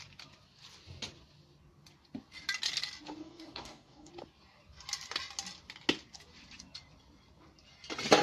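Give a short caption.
Aerosol spray paint cans hissing in short bursts, with sharp clinks and knocks of cans and caps being picked up and set down on the table.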